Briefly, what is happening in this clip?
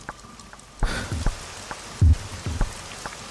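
Clock ticking steadily.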